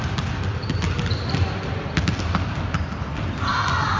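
Basketballs being dribbled on a hardwood gym floor: irregular bouncing thuds, several to a second.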